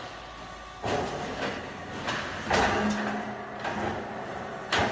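Steel beam travelling on the motorised rollers of a Ficep CNC cutting-line conveyor, rumbling over the rollers with heavy metal clunks about a second in, near three seconds and near the end.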